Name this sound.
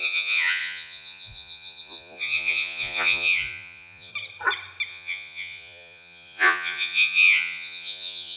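insects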